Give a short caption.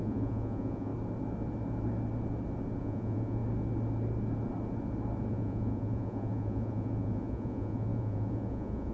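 Sotetsu 8000 series electric train running at a steady speed, heard from inside the car: a loud, steady rumble of wheels on rail over a strong low hum, with a thin high tone that holds its pitch.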